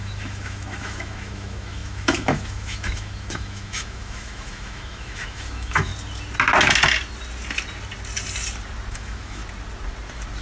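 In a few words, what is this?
hand saw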